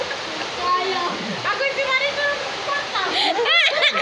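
A group of children and adults talking and calling out over a steady rushing hiss, with a child's high-pitched voice rising shortly before the end.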